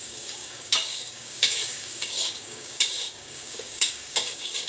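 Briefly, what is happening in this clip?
Metal spatula scraping and tapping against a metal wok in quick, irregular strokes as fried rice is stir-fried, over a steady sizzle of frying.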